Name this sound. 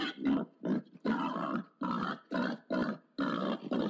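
wild boar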